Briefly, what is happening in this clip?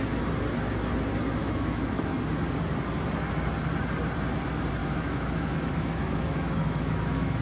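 Steady hum and whir of a powered-up CNC horizontal machining center and its auxiliary units, such as cabinet cooling fans and the coolant system, running at idle.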